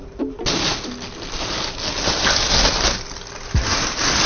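Plastic bag wrapping crinkling and rustling as a wrapped motorcycle fairing panel is handled and unwrapped, starting suddenly about half a second in.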